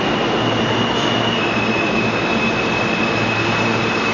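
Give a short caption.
R160 subway train entering an underground station, running along the platform and braking toward a stop, with a loud rumble of wheels on rail.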